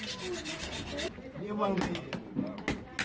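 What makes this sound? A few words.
machete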